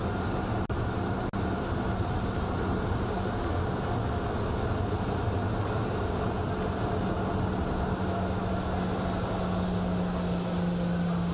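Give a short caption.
Twin-engine Boeing 737 jet taxiing, its engines running at taxi power: a steady jet whine over a rumble.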